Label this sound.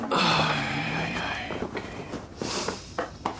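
human voice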